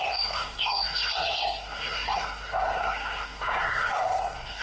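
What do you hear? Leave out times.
Wild birds calling in swamp forest.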